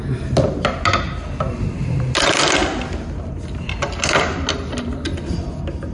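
Metal clicks and clinks as a screwdriver and small metal parts are handled at a sewing machine's bobbin winder. There are a few light clicks, the loudest a ringing metallic clink about two seconds in and another about four seconds in.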